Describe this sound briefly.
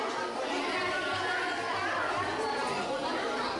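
Many children talking and calling out at once: a steady chatter of overlapping voices with no pause.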